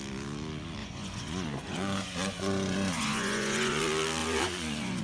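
Dirt bike engine revving on and off the throttle: its pitch dips and climbs a few times, holds steady for a while, then drops near the end.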